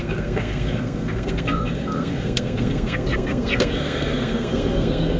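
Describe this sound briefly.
Car engine and road noise heard from inside the cabin as the car pulls away and drives along at steady speed.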